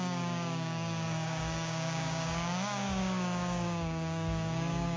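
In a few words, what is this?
chainsaw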